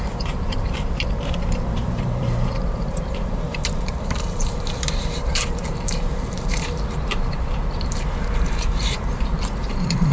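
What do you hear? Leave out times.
A person chewing and tearing crispy fried chicken close to the microphone: a steady run of small crunches and wet clicks.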